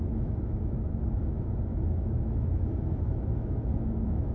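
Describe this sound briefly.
Steady low rumble of road and engine noise inside a car's cabin at highway speed.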